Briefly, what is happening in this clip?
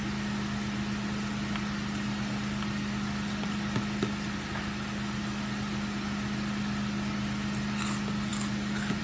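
A steady low hum.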